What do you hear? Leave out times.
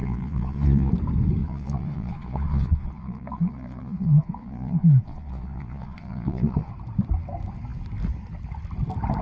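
Water sloshing and gurgling around a submerged camera: a muffled, low churning rumble with irregular knocks.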